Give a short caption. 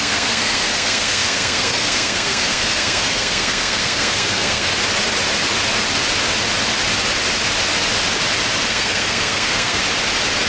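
Heavy tropical-storm rain squall pouring down in a steady hiss, with uneven low rumbles of wind gusting on the microphone.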